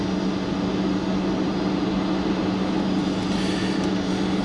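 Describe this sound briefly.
Steady engine drone heard from inside a parked vehicle on an airport ramp.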